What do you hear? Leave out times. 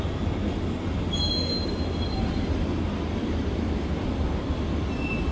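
Container freight wagons rolling slowly over yard track, with short high wheel squeals now and then.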